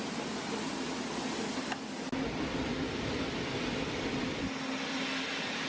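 Shelled corn pouring from a hopper-bottom grain trailer's gate through a steel pit grate: a steady rushing hiss, with a low steady hum underneath.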